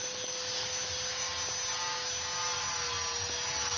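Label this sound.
electric motor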